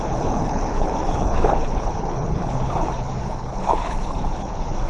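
Steady rush of river current flowing over shallow rocks.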